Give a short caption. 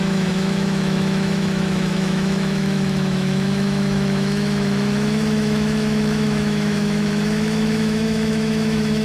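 DJI F450 quadcopter's motors and propellers buzzing steadily, heard close up from a camera on the frame.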